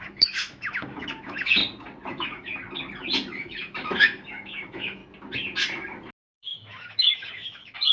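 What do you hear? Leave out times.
Cockatiels chattering and squawking, many overlapping calls over a faint steady hum.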